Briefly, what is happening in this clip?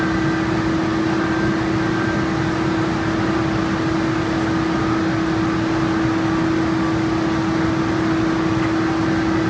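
Steady factory machinery hum, with one strong constant humming tone and fainter high whines over an even noise.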